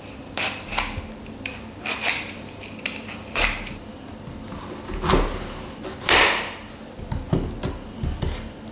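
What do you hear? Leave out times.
Kitchen knife cutting apple on a wooden cutting board.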